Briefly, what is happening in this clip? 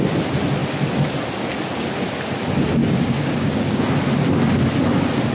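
Heavy rain falling steadily, with thunder rumbling.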